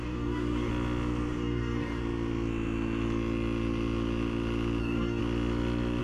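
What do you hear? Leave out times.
Sportbike engine running at a steady cruise under way.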